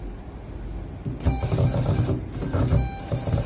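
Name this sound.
phone camera motor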